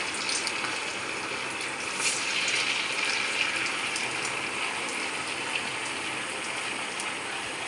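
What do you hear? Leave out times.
Sabudana vadas deep-frying in hot oil in a small pan: a steady sizzle and bubbling.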